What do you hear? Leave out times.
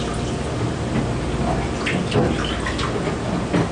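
Water splashing and sloshing in a filled kitchen sink as vegetables are washed by hand, with irregular small splashes and knocks.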